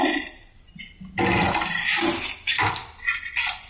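A few short, irregular scraping and clattering noises from a metal spatula handled against a steel kadhai of koftas frying in oil. The louder ones come in the middle and near the end.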